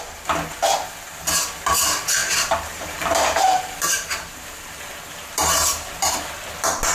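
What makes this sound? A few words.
spatula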